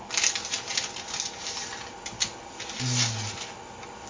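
Candy wrapper crinkling in someone's hands: an irregular run of quick crackles, with a brief low hum about three seconds in.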